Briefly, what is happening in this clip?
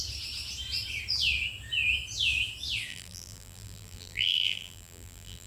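A small bird singing faintly: a run of short, quick, falling chirps.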